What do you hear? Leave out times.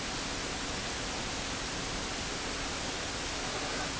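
Steady hiss of background noise, with a faint steady hum underneath.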